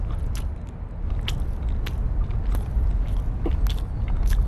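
Close-up mouth chewing: irregular wet clicks and crunches of food being bitten and chewed, over a low rumble.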